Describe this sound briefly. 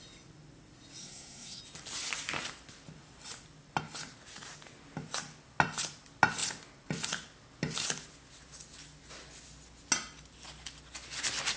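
Hand-forged knife slicing thin strips off a sheet of paper held in the air, a paper-cutting sharpness test. Each stroke is a short, crisp papery cut, with the rustle of the sheet between cuts and a few sharp ticks.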